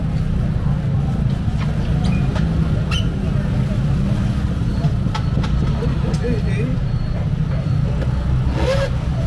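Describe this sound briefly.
Seafood market stall ambience: a steady low rumble under murmured background voices, with scattered short clicks and plastic-bag rustles as fish are handled and bagged.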